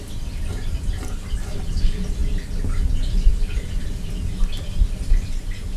Tallinn, Baltijaam manhole covers - Tallinn, Baltijaam manhole covers (recorded w/ kessu karu)
hidden sounds, miniature omnidirectional microphones pushed through small holes in two manhole covers by an exits to the quais at Tallinns main train station